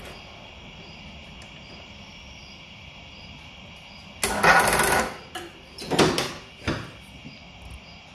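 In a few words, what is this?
cricket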